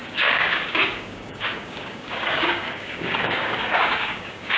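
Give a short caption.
Inflated latex 160 modelling balloon squeaking and rubbing in irregular bursts as it is knotted and twisted by hand into bubbles.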